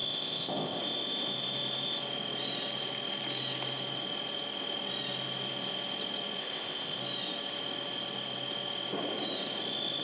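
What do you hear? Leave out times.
Insect chorus in a marsh: a steady high-pitched trill.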